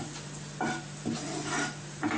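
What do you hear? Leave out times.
Butter melting in a non-stick frying pan and pushed around with a wooden spatula: a few soft scrapes and knocks of the spatula on the pan.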